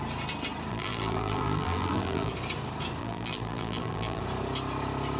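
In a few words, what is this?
motorcycle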